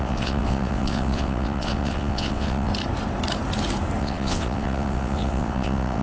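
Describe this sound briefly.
Scissors snipping through a plastic seasoning sachet.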